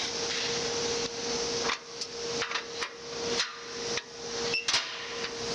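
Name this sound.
machine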